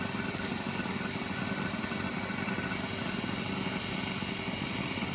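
Steady hum of the repair bench's electric motor machinery, most likely the vacuum pump running, with two faint clicks.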